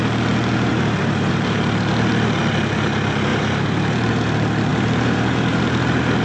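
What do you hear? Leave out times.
Sonalika DI-50 RX tractor's diesel engine running steadily as the tractor is driven, a constant low hum with no revving.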